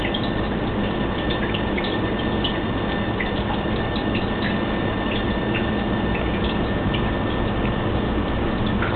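A cat chewing corn kernels off a cob, making small, scattered clicks over a steady background hiss.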